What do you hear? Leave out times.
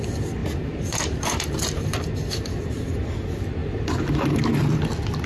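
A few light, sharp clicks of small pebbles and stones knocking together and against a toy crane's plastic bucket on a play table, over quiet room noise.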